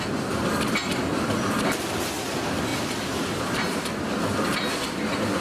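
Automatic wire mesh welding machine running: a steady mechanical clatter, with a sharp metallic clank roughly once a second as the machine cycles through its welds.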